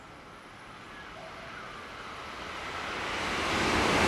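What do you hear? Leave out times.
923 series Doctor Yellow Shinkansen inspection train passing at speed.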